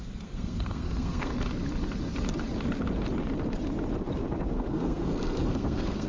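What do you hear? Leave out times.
Mountain bike descending a dirt trail at speed: wind rushing on the microphone over the rumble of knobby tyres on dirt, with scattered clicks and rattles from the bike over bumps.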